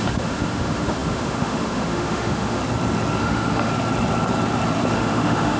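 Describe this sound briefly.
Footsteps on large breakwater boulders.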